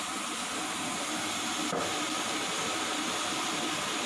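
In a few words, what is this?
gas stove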